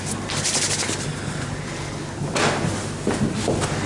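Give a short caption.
Rustling and handling noises of people moving about.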